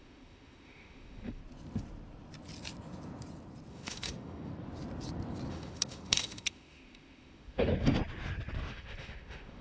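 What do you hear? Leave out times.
Handling noise from a felt-wrapped plastic dimple-board strip drain being opened and moved close to the microphone: scattered sharp clicks and scrapes over a low rustle.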